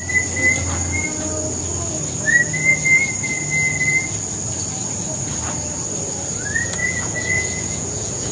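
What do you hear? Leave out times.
A steady high-pitched insect chorus.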